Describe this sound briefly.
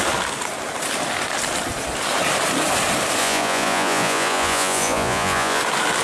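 Sea waves washing in and surging among rocks and boulders along the shore, in a continuous noise that swells and falls.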